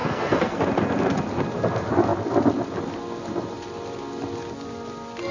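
Thunderstorm: steady rain with a rolling rumble of thunder that is loudest at first and dies away after about three seconds.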